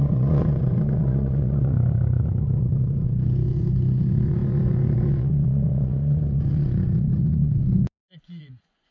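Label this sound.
ATV engine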